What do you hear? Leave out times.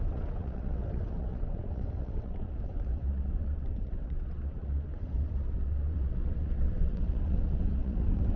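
Bicycle rolling along a cobbled city street.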